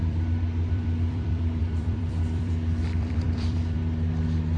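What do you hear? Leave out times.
A steady, low mechanical hum from a running motor, unchanging throughout.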